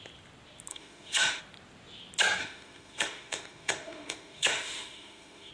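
A bunch of metal keys clinking and dropping as an Alexandrine parakeet picks at them with its beak: seven sharp clinks over about three and a half seconds, the later ones coming quicker.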